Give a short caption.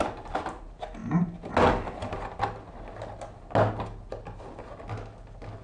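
A cardboard game box being opened and handled.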